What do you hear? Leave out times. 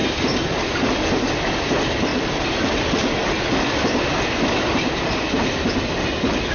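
Container freight train passing close by.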